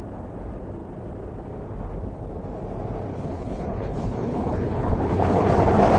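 Rumble of an approaching subway train, growing steadily louder.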